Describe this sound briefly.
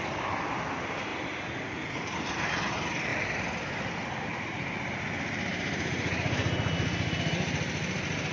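Road traffic: a steady wash of vehicles going by.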